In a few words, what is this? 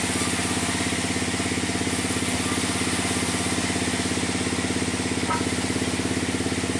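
bandsaw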